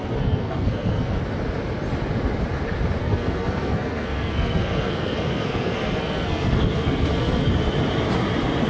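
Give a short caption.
Melbourne suburban electric multiple-unit train passing slowly at close range, its wheels clicking over rail joints.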